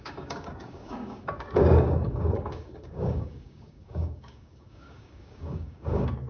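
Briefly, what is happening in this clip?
Heavy cast-iron swivel bench vise being turned and shifted on a wooden workbench top.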